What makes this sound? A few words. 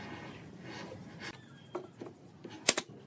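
nail gun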